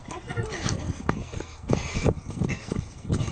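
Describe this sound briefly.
Running footsteps, a quick uneven series of thuds on dry dirt and dead corn leaves, with the handheld phone's microphone jostled by the motion.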